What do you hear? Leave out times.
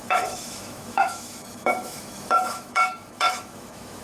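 Pan tapped with a wooden spatula to knock the last roasted sesame seeds out onto a plate.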